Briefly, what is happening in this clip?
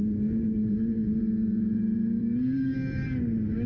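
Race snowmobile's engine running hard and steady as the sled travels across snow.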